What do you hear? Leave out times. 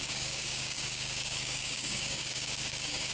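Pike steaks sizzling steadily on the non-stick cooking mat of an O-GRILL 700 portable gas grill, an even frying hiss.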